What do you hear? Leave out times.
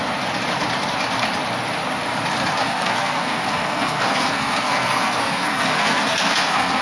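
HO-scale model Ce 6/8 II Crocodile locomotive running on the layout: a steady whir of its motor and gearing.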